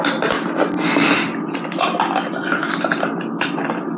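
Ice being bitten and crunched, a string of sharp cracks and clicks.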